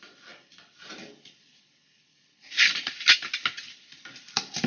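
A dog's claws scrabbling and clattering on a hard floor as it dashes off: a quick run of sharp clicks and knocks starting a little past halfway, with a few more near the end.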